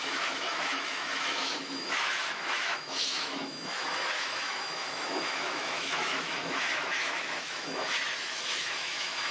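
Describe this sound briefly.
High-velocity pet dryer blowing air through its hose onto a wet dog's coat: a steady hiss with a thin high whine.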